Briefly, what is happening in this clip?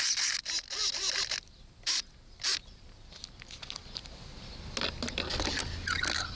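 Radio-controlled model airplane taxiing, heard through its onboard camera's microphone.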